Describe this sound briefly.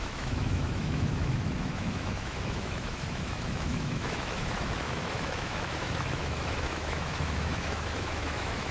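Steady heavy rain pouring onto the street and pavement, with deep rolling thunder that swells and fades several times.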